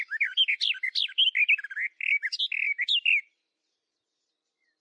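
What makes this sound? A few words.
bird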